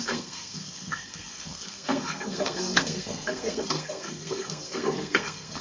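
Spatula stirring and scraping fried onions and green chillies in a non-stick frying pan and scooping them out, with repeated clicks and knocks of the spatula against the pan and plate over a light sizzle of oil.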